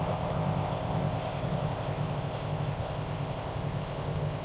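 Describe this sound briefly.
Light propeller aircraft's engine droning steadily in cruise flight, heard from inside the cabin as a loud, constant low hum with rushing noise over it.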